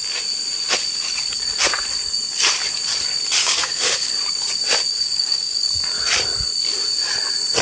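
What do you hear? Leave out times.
Steady, shrill drone of insects.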